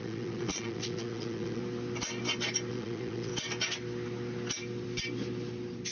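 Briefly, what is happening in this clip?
Small steel plates clinking as they are set down and shuffled on a steel table, a few sharp clicks over a steady machine hum.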